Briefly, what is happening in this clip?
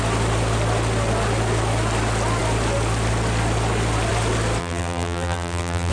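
Boat diesel engine running steadily with a constant low drone, under a continuous rush of water and wind noise.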